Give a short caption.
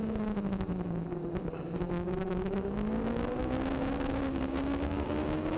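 Legend race car's Yamaha motorcycle engine, heard from on board at racing speed.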